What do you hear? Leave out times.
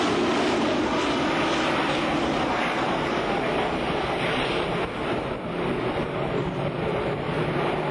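AV-8 Harrier's Pegasus vectored-thrust turbofan running at high power.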